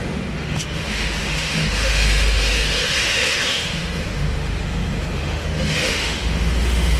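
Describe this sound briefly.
Steady low rumble of a vehicle engine.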